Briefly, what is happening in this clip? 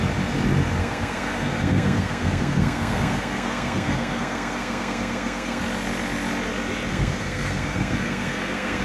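Compact tractor's engine running steadily at road speed while the tractor drives along, with a gusty low rumble of wind on the microphone.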